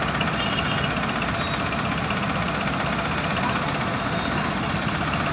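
Tata Ace mini truck's engine idling steadily.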